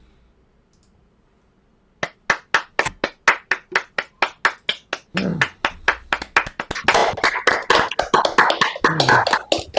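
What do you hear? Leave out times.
Applause from a small group of people heard over a video call.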